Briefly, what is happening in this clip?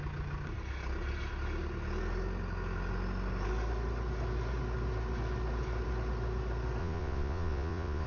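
Bulldozer's diesel engine running.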